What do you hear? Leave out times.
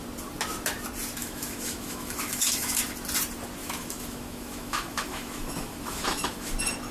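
Scattered clicks, taps and rustles of small objects being handled, a couple of them sharper and louder, over a faint steady hum.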